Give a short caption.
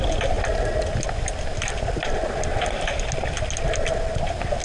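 Muffled underwater sound heard through a GoPro's waterproof housing: low surging rumble of moving sea water, a steady wavering hum, and many scattered sharp clicks and crackles.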